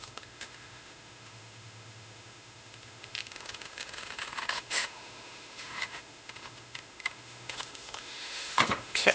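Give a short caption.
Scissors trimming the edges of a paper picture card: scattered short snips and paper rustling.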